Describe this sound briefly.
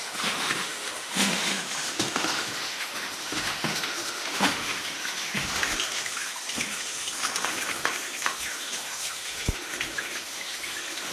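Spring water dripping and trickling from the rock of a small cave, with many separate drops over a steady trickle.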